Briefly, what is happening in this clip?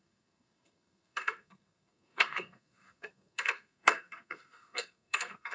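Short, irregular metal clicks and taps of a small open-end wrench being worked around the ebike's front-wheel axle nuts as they are tightened, coming in uneven clusters.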